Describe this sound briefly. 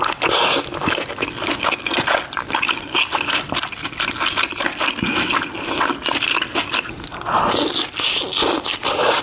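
Close-miked eating of king crab and saucy seafood boil: continuous wet chewing, biting and crackling of crab meat and shell.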